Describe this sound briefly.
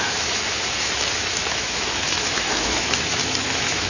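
Light rain pattering steadily on forest leaves, with a couple of soft footfalls on the dirt trail.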